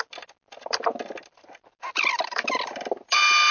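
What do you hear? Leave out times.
A hand file scraping in short, irregular strokes against a steel pulley spinning in a metal lathe, breaking the sharp overhanging edge.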